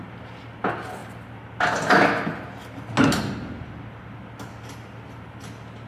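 Several loud clunks and bangs as diesel pump equipment is handled at a truck fuel island: one about half a second in, two close together a second later, and one more about two and a half seconds in, each ringing off briefly over a steady low hum.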